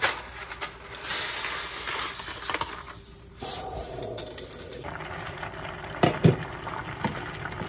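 Cardboard pasta box rustling and dry fettuccine crackling as it is tipped into a pot of boiling milk. After an abrupt change the sound settles to a quieter steady hiss, with two sharp knocks later on.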